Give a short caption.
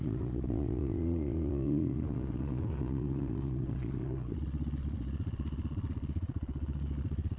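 Dirt bike engine running close to the microphone, its revs rising and falling several times as the bike is ridden off-road.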